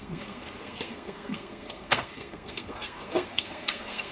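Close-up eating sounds of two people chewing and smacking on steamed stuffed buns, with scattered sharp mouth and utensil clicks, the loudest about two seconds in.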